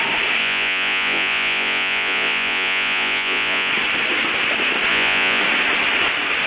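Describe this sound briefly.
Bottle-cap printing machine running at high speed.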